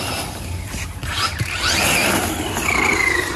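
Radio-controlled truck's motor whining as it is driven, rising and falling in pitch as it speeds up and slows. It is loudest about halfway through as the truck comes close, then the pitch falls steadily near the end.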